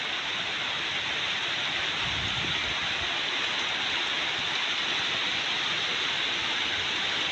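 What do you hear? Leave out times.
Steady rain falling on garden foliage and a puddled dirt path, a constant even hiss.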